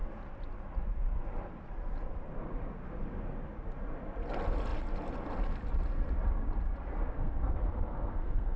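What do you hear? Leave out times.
Wind buffeting the microphone: a heavy, uneven low rumble.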